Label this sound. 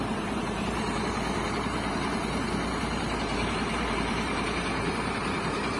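truck engine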